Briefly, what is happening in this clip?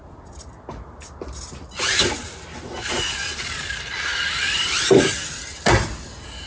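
Losi Micro-B electric RC buggy's small motor whining up and down in pitch as it speeds and brakes across a wooden deck, with sharp knocks on the boards as it jumps off plywood ramps and lands or crashes. The knocks come in pairs.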